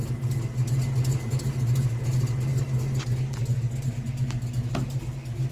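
1982 Ford Mustang GT's 5.0 V8 idling steadily, heard from under the car, with an exhaust leak at the driver's-side header that the owner calls an exhaust knock and "pretty horrible". He first blamed a cracked header primary tube and later suspected a blown-out header gasket.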